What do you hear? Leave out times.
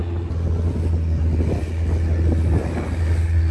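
Boat engine running at a steady speed, a low drone with an even hum under it.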